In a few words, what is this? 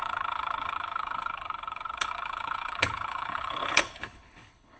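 washing machine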